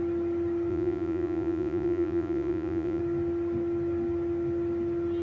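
Steady electrical hum at one pitch with fainter higher tones, and a single click right at the start as the mouse clicks a button.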